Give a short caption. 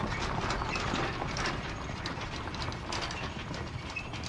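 A pickup pulling an old canoe trailer along a gravel drive, the trailer clattering and rattling and fading as it goes.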